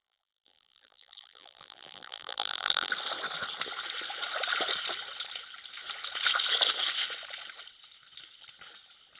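A mammal wading through a shallow forest stream, splashing and sloshing in the water. The splashing comes in uneven swells, loudest around a third of the way in and again about two-thirds in, over a steady high hiss.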